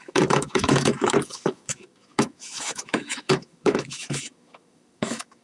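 Trading-card hobby boxes being stacked on a table: a quick run of knocks and scrapes as they are set down and shuffled together, then single knocks every half second or so.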